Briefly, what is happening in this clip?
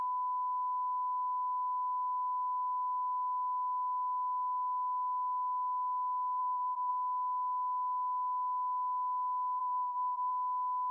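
A continuous 1 kHz sine test tone, one steady pitch held without a break. It is the reference line-up tone that accompanies a broadcast colour-bar test card for audio level alignment.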